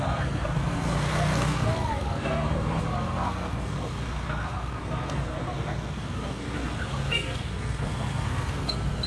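Motorcycle engines running in street traffic, with people talking, rising briefly about one and a half seconds in.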